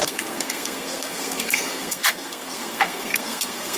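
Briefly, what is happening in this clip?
Irregular small metallic clicks and clinks, a few at a time with gaps between, as hand tools and loose metal parts are worked against a metal shaper's gearbox casing.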